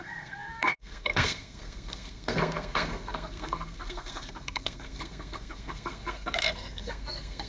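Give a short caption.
Chickens clucking: many short, sharp calls and knocks in quick succession.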